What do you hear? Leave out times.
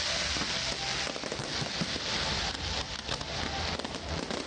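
Fireworks going off: a dense, continuous crackle of many rapid small pops and bangs, without letup.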